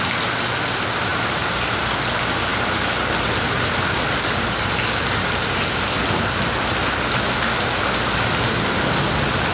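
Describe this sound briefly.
Steady rain falling on a marina's water and docks: an even hiss with scattered faint drop ticks, picked up by a phone's built-in microphone.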